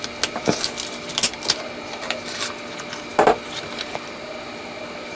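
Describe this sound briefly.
Handheld plastic craft border punches clicking as they are pressed through paper, among scattered paper and plastic-bag handling noises.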